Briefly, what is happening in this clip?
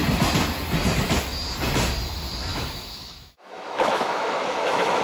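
KiHa 40-series diesel railcar passing: diesel engine rumble and wheels clacking over rail joints.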